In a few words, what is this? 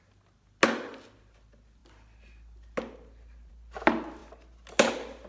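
paint sprayer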